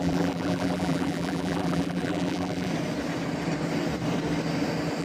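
Coconut-husk defibering machine of a coir mill running steadily while husks are fed into it, beating them to separate coir fibre from pith: a continuous dense mechanical rattle over a steady low hum.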